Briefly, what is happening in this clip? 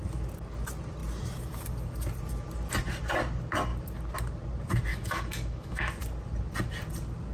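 Chef's knife slicing bell peppers on a wooden cutting board: irregular knocks of the blade striking the board, with a few short pauses between runs of cuts.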